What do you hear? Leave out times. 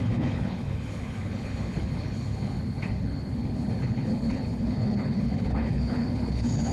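Sydney Trains S-set electric train running, heard from inside the carriage: a steady rumble of wheels on the rails, with a few clicks and a faint high whine at times.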